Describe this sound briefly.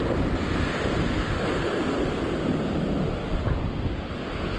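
Heavy ocean surf breaking and washing over a rock ledge in repeated surges, with strong wind buffeting the microphone.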